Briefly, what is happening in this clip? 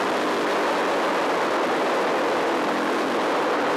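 Off-road motorcycle engine under way on a gravel track, its pitch rising and falling again and again with throttle and gear changes.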